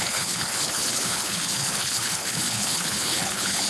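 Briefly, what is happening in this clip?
Splash-pad ground fountain jets spraying water: a steady rushing hiss of spray and splashing.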